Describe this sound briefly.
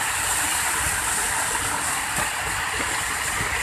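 Garden fountain jets splashing into their pools: a steady rush of falling water.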